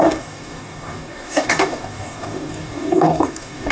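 Serving spoon clacking and scraping against a steel pot and a serving bowl while ladling thick curry: a sharp knock just after the start, clustered scrapes and wet taps around the middle and just after three seconds, and another sharp knock near the end.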